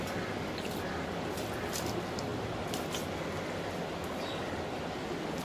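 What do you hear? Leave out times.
African grey parrot bathing in a shallow metal bowl of water, flapping its wings and dipping in, with scattered small splashes and drips over a steady background noise.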